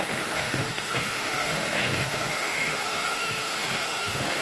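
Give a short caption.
Bear 5-speed electric hand mixer running steadily at low speed, its steel beaters churning through mashed avocado in a bowl.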